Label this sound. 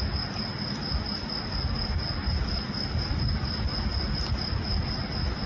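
insect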